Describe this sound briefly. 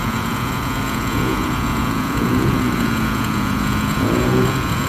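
Small nitro (glow-fuel) engine of an RC monster truck running at idle during break-in.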